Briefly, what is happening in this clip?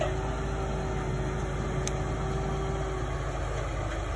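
Tractor engine running steadily while it powers the hydraulic crane of a Sedlmayer RW-HS-18 forestry trailer loading logs. A steady whine drops out and comes back several times as the crane moves.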